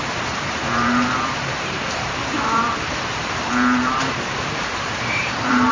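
Animal calls: short, low croaking calls, each under half a second, repeating about every second and a half over a steady hiss.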